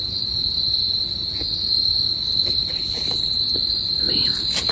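A cricket trilling steadily on one high note, with a few faint rustles and ticks underneath.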